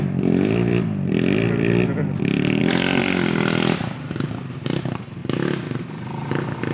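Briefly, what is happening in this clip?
Single-cylinder four-stroke quad (ATV) engines revving up and down as they work through deep mud in reverse.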